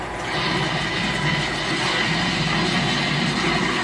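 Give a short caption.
Film soundtrack from a television.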